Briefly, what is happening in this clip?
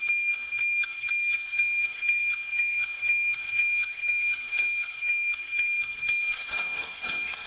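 NOAA 19 weather satellite's APT image signal received by an RTL-SDR on 137.1 MHz.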